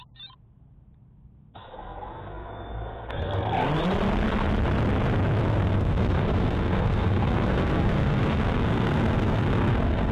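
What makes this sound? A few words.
drone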